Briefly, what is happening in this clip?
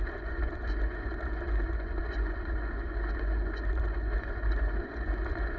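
Wind buffeting the microphone of a camera riding along on a bicycle, a steady low rumble mixed with the hiss of tyres rolling on pavement. Small clicks and rattles come through now and then.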